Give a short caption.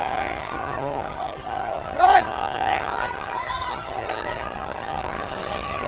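Football crowd and players shouting and calling out over open-air crowd noise.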